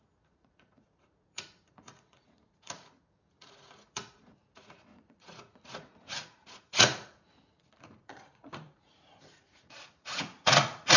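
Tool and hardware handling in a golf cart's plastic controller compartment: a cordless drill and impact driver, sockets and bolts knocking and scraping as mounting bolts are started by hand. An irregular run of clicks and scrapes, with a loud knock about seven seconds in and a few louder knocks near the end.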